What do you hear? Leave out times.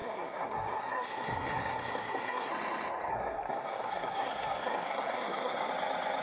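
Simulated diesel truck engine from the model tipper truck's Servonaut sound module, played through its onboard speaker.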